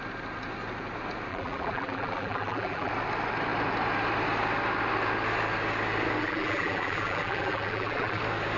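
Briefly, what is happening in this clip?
Snow groomer's engine running steadily with a constant low hum, its tracks and rear tiller churning snow.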